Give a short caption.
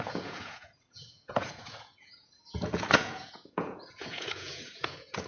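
Cardboard product boxes being handled and stood up on a table: scraping and rustling with several sharp knocks as they are set down.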